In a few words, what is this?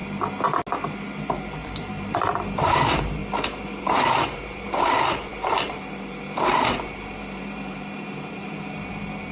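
sewing machine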